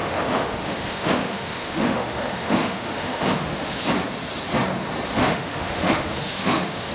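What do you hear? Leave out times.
Steam locomotive chuffing at a steady, even beat, each chuff a burst of steam exhaust over a continuous hiss of steam.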